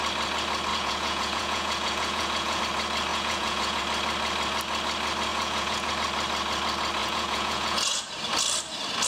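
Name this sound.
tractor engine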